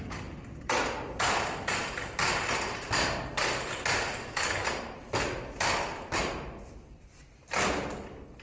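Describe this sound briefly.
Wing Tsun wooden dummy (mook yan jong) being struck.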